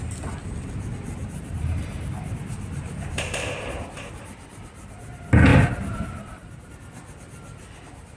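Coloured pencil scratching and rubbing on paper as a drawing is shaded, with a single sharp knock a little over five seconds in.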